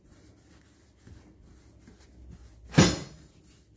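Palms rolling a log of dough back and forth on a wooden board: a faint, soft rubbing. About three seconds in there is a single sharp knock, much louder than the rubbing, that dies away quickly.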